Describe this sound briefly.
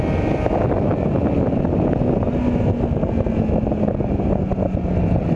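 Sport motorcycle cruising at highway speed, its engine's steady note half-buried under heavy wind buffeting on the microphone.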